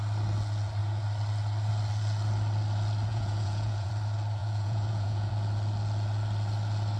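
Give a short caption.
International 1256 tractor's turbocharged six-cylinder diesel engine running steadily under load, with the New Holland 790 forage harvester working as it chops standing corn. The sound is a loud, even drone with a strong low hum.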